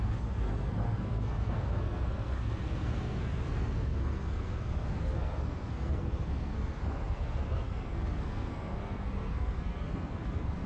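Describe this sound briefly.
City street traffic.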